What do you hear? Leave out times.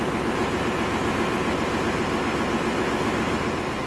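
Loud, steady drone of a ship's engine-room machinery running, with a fine even pulse like engine firing.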